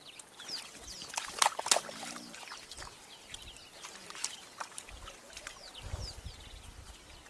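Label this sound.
warthog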